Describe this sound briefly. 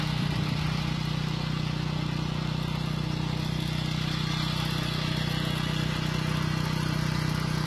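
Motorcycle engine running steadily in gear, its spinning rear tyre driving a friction-driven water pump.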